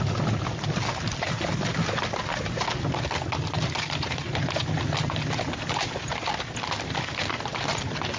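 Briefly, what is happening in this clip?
Horse-drawn carriage on the move: hooves clip-clopping with the rattle of the carriage in a dense run of knocks.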